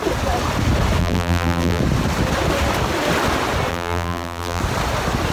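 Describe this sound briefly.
Small sea waves breaking on the shore and washing up the sand in swells that rise and ease, with wind buffeting the microphone.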